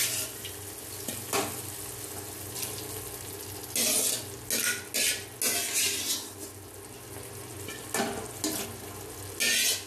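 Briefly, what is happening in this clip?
Metal ladle stirring and scraping thick chicken masala in a pressure cooker on the stove, in irregular runs of strokes with short pauses, over a steady low hum.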